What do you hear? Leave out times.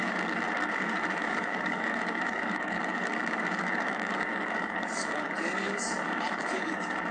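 Needle-electrode EMG signal played through the EMG machine's loudspeaker: a loud, dense, continuous crackle of many motor-unit discharges, like the full interference pattern of a maximal contraction but arising as spontaneous activity.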